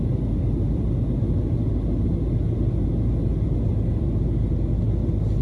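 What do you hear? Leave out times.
Steady low rumble of engine and airflow noise inside the cabin of a Boeing 737-900ER in flight, with its CFM56-7B engines running.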